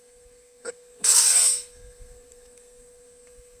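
A man blowing his nose into a cloth: one loud, noisy blast about a second in, lasting about half a second.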